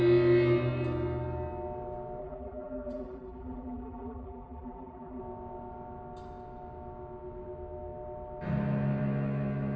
Mannesmannufer, Düsseldorf, Deutschland - KIT, exhibition hall, installation sonic states
Inside the main part of the underearth KIT exhibition. 2013.
soundmap nrw - social ambiences, art spaces and topographic field recordings
Düsseldorf, Germany